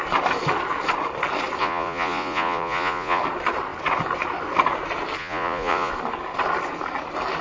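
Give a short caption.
Hand-milking: streams of cow's milk squirting into a plastic bucket, a steady run of hissing, splashing squirts into a shallow layer of frothy milk.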